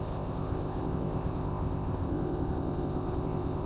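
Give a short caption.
Motorcycle engine running steadily while being ridden, with road and wind noise.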